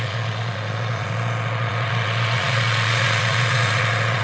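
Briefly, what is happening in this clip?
International Harvester 966 tractor's six-cylinder D414 diesel engine running at a steady speed while pulling a planter through a field.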